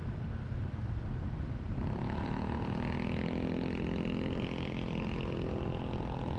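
Motorcycle riding in traffic: the Yamaha XT250 Serow's single-cylinder engine running under a low rumble of wind and road noise. About two seconds in, a clearer engine note comes up and a higher whine rises in pitch, as under acceleration.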